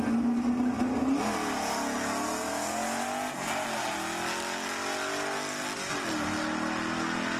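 Ford drag car's engine held at high revs on the starting line, then launching about a second in and accelerating hard down the strip. The pitch climbs, drops at gear shifts around three and six seconds in, and climbs again.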